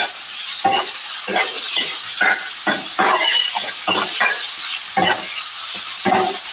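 Metal spoon stirring and scraping sliced bell peppers and onions around a stainless steel skillet, in irregular strokes about once or twice a second, over the steady sizzle of the vegetables frying in oil.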